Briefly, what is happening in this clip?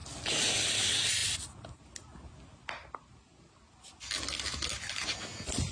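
Handling noises of skincare products.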